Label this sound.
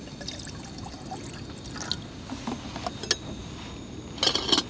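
camping stove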